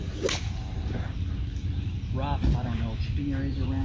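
A single sharp, loud click of a golf club striking a ball, about half a second in, with a brief ring. A softer, dull thump follows a couple of seconds later, under faint voices.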